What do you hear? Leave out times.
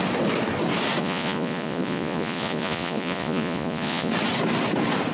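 Steam locomotive running at speed, its exhaust beating in a fast, even rhythm over the continuous rumble of the train on the rails.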